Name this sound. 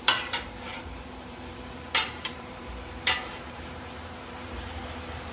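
spatula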